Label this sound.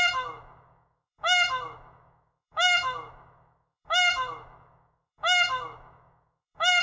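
peacock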